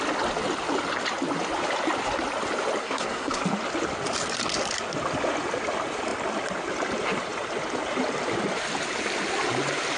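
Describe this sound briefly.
Water flowing steadily with a soft trickling rush.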